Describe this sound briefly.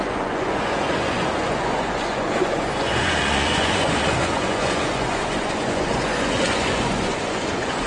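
Isuzu V-Cross pickup's engine running as it drives through a shallow, rocky river, over the steady rush of flowing water.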